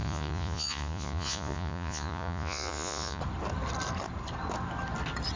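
People slurping rice noodles off spoons, with a louder slurp about three seconds in and a few light clicks of spoons against glass bowls, over a steady low hum.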